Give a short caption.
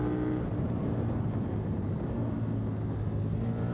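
The 1301 cc V-twin of a stock 2021 KTM 1290 Super Duke R, heard onboard while riding. It pulls up through the gears, the pitch climbing and dropping back at each upshift.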